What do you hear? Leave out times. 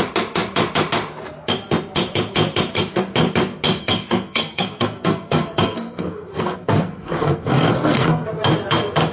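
Chipping hammer knocking slag off a fresh stick weld on steel angle iron.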